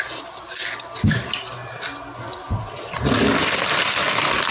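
Crisp snack sticks being bitten and crunched, with a few sharp crunches and dull thumps. From about three seconds in, a plastic snack bag crinkles and rustles densely.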